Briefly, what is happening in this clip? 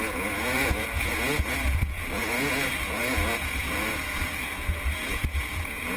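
Dirt bike engine running at speed, its pitch rising and falling repeatedly with throttle and gear changes, over a low rumble of wind on the microphone.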